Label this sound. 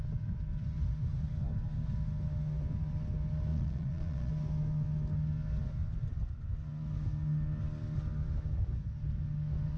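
boat engine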